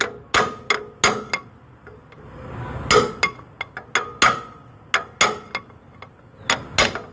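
A hammer striking an iron pipe used as a drift, driving a new 32 mm freeze plug (core plug) into the engine block. The knocks are sharp and metallic, each with a short ring, and come in irregular runs with a pause about a second in.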